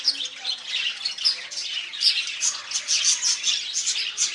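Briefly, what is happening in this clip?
Many small birds chirping and twittering continuously in quick, overlapping calls.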